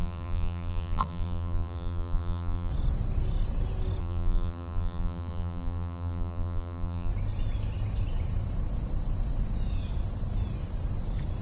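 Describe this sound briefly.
A steady, high-pitched drone of insects singing in the woods, one unbroken note, with a few short chirps over it and a low steady rumble of background noise beneath.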